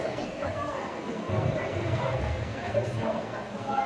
swimming pool lessons
Short recording of very busy pool with multiple lessons. England
pool, children